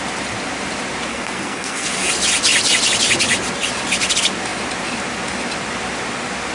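A palm rolling a small lump of toy dough back and forth on a plastic mat: a quick run of soft rubbing, rustling strokes about two seconds long, starting about two seconds in.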